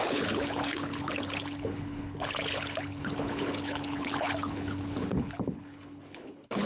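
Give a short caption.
Kayak paddle strokes in the water: the blade dipping and splashing.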